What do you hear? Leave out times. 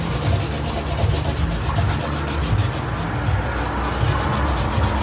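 Felt-tip marker rubbing across paper as someone draws.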